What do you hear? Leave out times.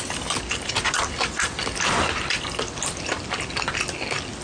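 Close-miked eating of Korean food (spicy beef soup, rice and side dishes): a steady run of small wet chewing and biting clicks, with four louder, longer mouth noises spread through.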